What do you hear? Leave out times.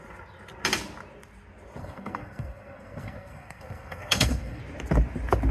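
Skateboard wheels rolling on concrete with a low rumble, and several sharp clacks.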